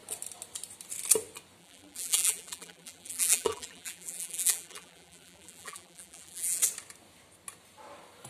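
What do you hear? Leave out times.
Scissors snipping pandan leaves into a glass blender jar.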